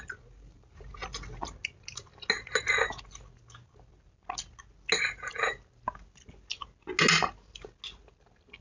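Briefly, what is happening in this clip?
People chewing soft idli dipped in chutney, with scattered quiet wet mouth sounds and lip smacks.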